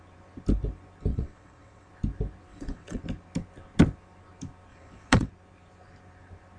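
Computer keyboard keystrokes: about a dozen short, sharp key strikes in uneven runs of typing, ending with one harder stroke about five seconds in.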